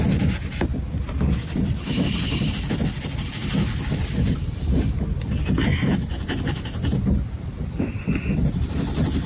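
Graphite pencil shading on sketchbook paper: faint scratching in many short back-and-forth strokes, with a few brief pauses.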